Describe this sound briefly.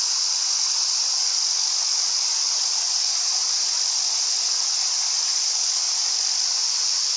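Cicadas in chorus.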